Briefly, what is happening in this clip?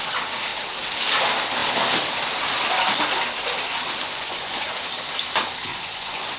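Ice cubes being emptied from plastic bags into a bathtub of water to make an ice bath: a steady fizzing, rattling wash of ice and water, with a few sharp clacks.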